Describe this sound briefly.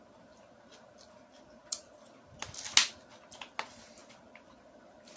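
A person eating rice by hand: faint chewing and small mouth and finger clicks.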